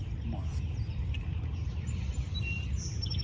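Outdoor ambience: a steady low rumble, with a few short high bird chirps near the end.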